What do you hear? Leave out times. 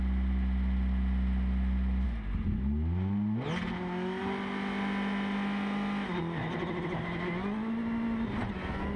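A rally car accelerates hard through the gears on a gravel road. The engine note climbs and drops back with each quick upshift over a steady hiss of tyres on gravel.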